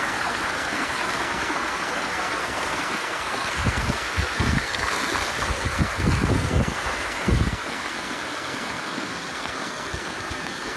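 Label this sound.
river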